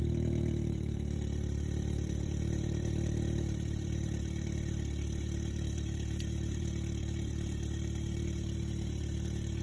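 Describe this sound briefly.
Stage 2 tuned Mk7 Volkswagen Golf R's turbocharged 2.0-litre four-cylinder idling through an Akrapovic exhaust just after a cold start.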